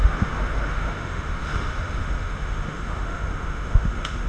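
Wind rumbling on the camera's microphone, with a faint background murmur and a few light clicks, the sharpest about four seconds in.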